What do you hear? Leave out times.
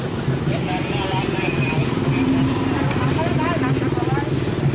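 Motor scooter engine running close by, a steady low hum.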